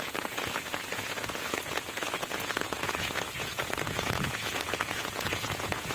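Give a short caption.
Steady rain falling on an umbrella held overhead: a constant hiss thick with small drop ticks.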